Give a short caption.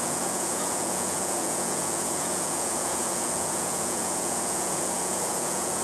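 Steady mechanical hum with a high hiss from a running robotic pick-and-place cell: a Fanuc M-1iA delta robot tracking and picking candies from a rotating dial. No single pick or impact stands out above the even drone.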